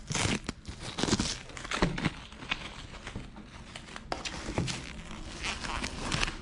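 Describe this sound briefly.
Plastic shrink-wrap being picked at, torn and peeled off a paperback book, crinkling and crackling in irregular bursts.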